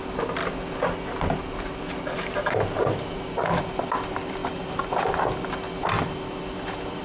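Irregular light clicks, taps and knocks of hands handling a 3D printer while loading filament, over a faint steady hum.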